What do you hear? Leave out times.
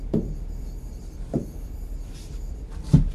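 Stylus tapping and scraping on the glass of an interactive touchscreen display while writing and drawing lines: scattered light taps.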